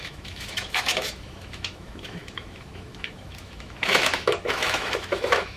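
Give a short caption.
Plastic snack wrappers crinkling in three short rustling spells as the packaging is handled and the bagged snacks in the box are rummaged through.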